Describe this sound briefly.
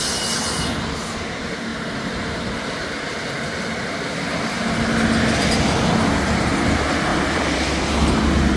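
TasRail freight train passing.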